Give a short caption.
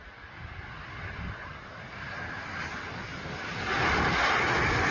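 Airbus A350's Rolls-Royce Trent XWB jet engines on approach as the airliner passes low overhead with its landing gear down.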